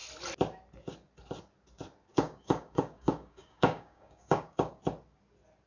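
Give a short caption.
A Chinese cleaver chopping garlic cloves on a cutting board.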